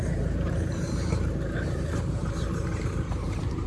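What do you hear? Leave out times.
Narrowboat's diesel engine chugging with a fast, steady beat as the boat passes, growing fainter as it moves away.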